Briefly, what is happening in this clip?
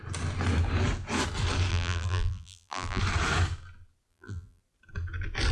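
Edge beveler scraping along the cut edges of a stitched, tooled leather holster in a run of short strokes.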